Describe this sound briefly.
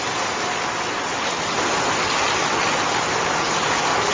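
Heavy rain pouring steadily.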